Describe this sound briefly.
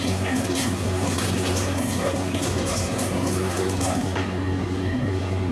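Hot oil sizzling and crackling in a stainless frying pan, many small pops over a steady low hum.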